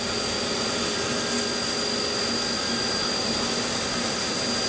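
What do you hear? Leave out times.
Haas VF-2 vertical CNC machining center running: steady spindle whine with the hiss and splash of flood coolant as it mills small metal parts.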